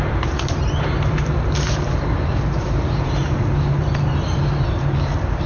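Outdoor ambience with a steady low hum, a few crunches and rustles of dry bamboo leaf litter underfoot, the sharpest about one and a half seconds in, and faint bird chirps.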